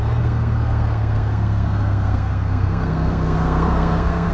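Honda Transalp 750's parallel-twin engine running steadily under way in fourth gear, with air rushing past. About three seconds in the engine note changes, adding a higher tone.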